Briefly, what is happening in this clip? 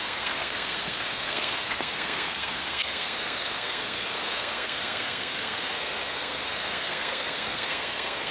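Steady rushing hiss of a waterfall up ahead, with scattered footsteps on the leaf-littered trail.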